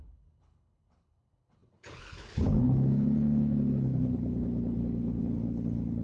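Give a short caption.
A thump and a few light clicks.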